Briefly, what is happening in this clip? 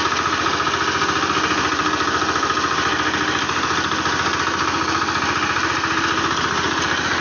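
Walk-behind crop reaper's small petrol engine running steadily under load while its cutter bar mows standing wheat.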